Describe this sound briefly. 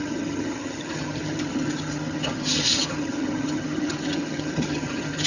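Paper being handled: a sheet of envelope paper lifted, unfolded and refolded, with scattered rustles, crinkles and light taps against the craft mat. A steady low hum runs underneath.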